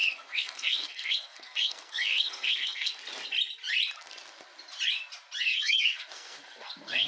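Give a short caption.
Small caged parrots, budgerigars and cockatiels, chirping and chattering continuously in quick, short, often rising calls.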